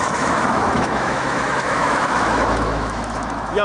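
A car driving past close by: a rush of tyre and engine noise, loudest in the first second or so, then easing off into a low rumble.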